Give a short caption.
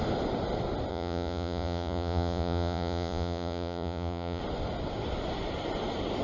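Rough ocean surf washing and foaming over the rocks, with wind rumbling on the microphone.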